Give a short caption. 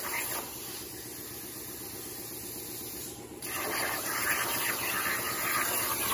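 Hypertherm 65XP plasma cutter torch hissing as it cuts sheet metal on a CNC plasma table.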